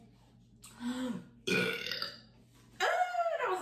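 A woman burping loudly, three burps in a row, the last one the longest and loudest, sliding down in pitch.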